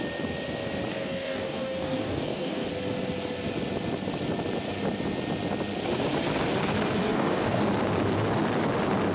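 Blade 350 QX quadcopter's four brushless motors and propellers running, heard from a camera mounted on the craft. About six seconds in, the sound gets louder and brighter as it throttles up and lifts off.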